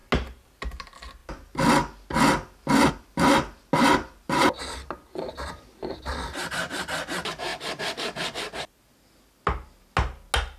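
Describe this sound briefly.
Handsaw cutting into a wooden block clamped in a vise, in back-and-forth strokes.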